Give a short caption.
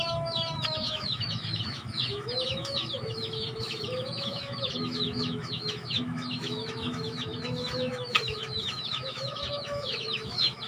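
Chickens calling: a fast, continuous chatter of short high peeping calls.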